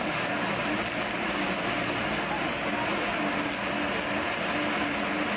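Stick arc welding with a flux-coated electrode on steel pipe: the arc strikes a fraction of half a second in, then crackles and sizzles steadily at an even level as the bead is laid.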